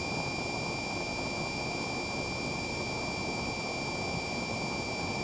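Cessna 172's piston engine and propeller droning steadily in level flight at reduced pattern-cruise power, heard inside the cabin. A thin, steady high-pitched whine sits above the drone.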